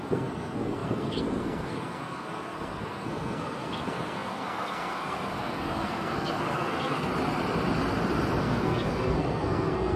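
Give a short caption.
Steady road-traffic noise, with a dozen or so short, high chirps of Eurasian tree sparrows scattered through it.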